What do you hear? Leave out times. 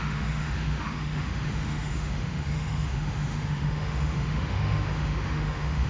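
WashTec SoftCare² Takt gantry car wash at work: a steady low mechanical hum.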